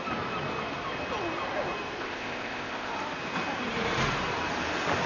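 City street traffic noise: a steady wash of passing cars, growing a little louder about four seconds in.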